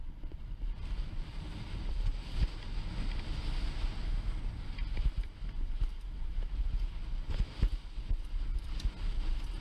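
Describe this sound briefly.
Mountain bike descending a dry dirt trail: wind buffeting the on-bike camera's microphone over the rumble of tyres rolling on loose dirt and gravel, with a few sharp knocks as the bike jolts over bumps and rocks.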